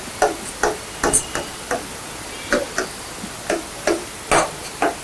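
Stylus writing by hand on an interactive display board: about fifteen faint, irregular taps and short scratches as the letters are formed, the sharpest about two-thirds of the way through.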